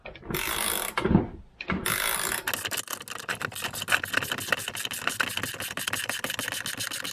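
Socket ratchet clicking as it backs a cylinder stud out of a Stihl MS-290 chainsaw crankcase, turned by two nuts jammed together on the stud. A short burst of ratcheting about half a second in, then rapid, steady clicking from about one and a half seconds in as the stud spins out easily.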